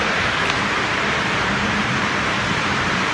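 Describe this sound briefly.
Lionel O gauge toy trains running on three-rail track.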